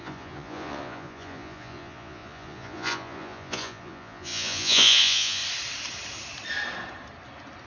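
A couple of sharp tool clicks, then a loud scraping hiss lasting about two seconds that starts suddenly and fades: a plastic miniature circuit breaker (air switch) being pried and worked loose from its metal enclosure with a screwdriver.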